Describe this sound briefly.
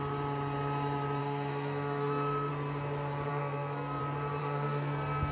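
A motor-driven machine drones steadily with several held tones.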